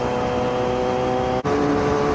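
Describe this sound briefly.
Kawasaki Z900's inline-four engine running steadily on the road, its note climbing slowly.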